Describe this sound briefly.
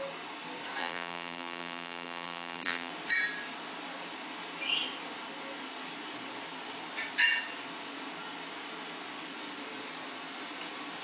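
Sharp metal-on-metal clinks from tyre-repair tools and the steel spreader stand, about eight at irregular intervals.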